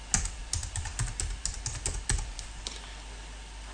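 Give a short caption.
Typing on a computer keyboard.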